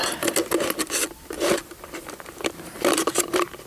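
Thin plastic bottle crinkling and clicking as a coaxial cable and its connector are pushed down inside it. The sound comes as a series of short crackles, with a louder burst about three seconds in.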